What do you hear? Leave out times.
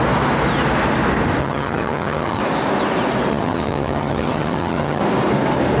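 Road traffic: cars and vans driving past one after another in a steady stream of engine and tyre noise.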